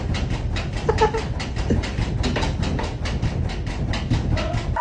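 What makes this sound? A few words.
dog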